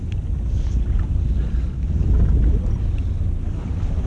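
Wind buffeting the microphone aboard a fishing boat at sea: a steady low rumble with a faint hiss of wind and water.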